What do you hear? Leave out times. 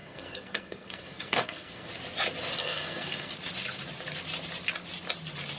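Mukbang eating sounds: tacos chewed close to the microphones.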